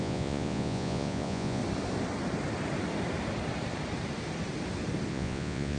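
Steady rushing noise of ocean surf, mixed with wind buffeting the microphone.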